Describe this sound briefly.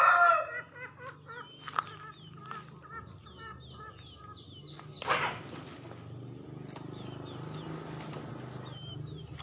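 Male green junglefowl crowing.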